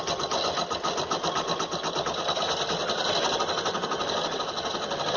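Brother Innov-is BP1430L computerized embroidery machine running, stitching a design with a steady, rapid, even rhythm of needle strokes.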